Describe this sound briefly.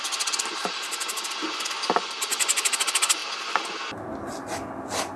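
Sandpaper rubbed back and forth along the edges of a thick leather wallet, sanding the edges smooth.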